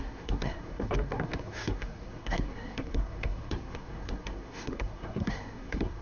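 Woodworking workshop clatter: irregular knocks and clicks of boards and hand tools being handled, over a low steady hum.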